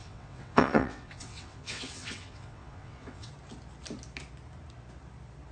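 A ceramic dish sets down on the countertop with a sharp clink about half a second in. A short crinkle of the foil cream-cheese wrapper being peeled follows, then a few faint taps.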